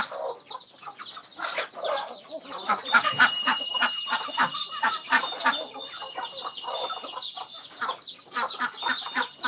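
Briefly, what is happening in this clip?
A flock of chickens clucking and calling as they feed, over a constant dense chatter of short, high, falling chirps.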